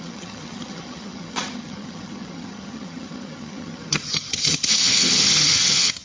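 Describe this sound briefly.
Electric arc welding.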